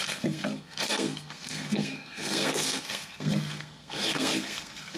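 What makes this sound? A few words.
drawknife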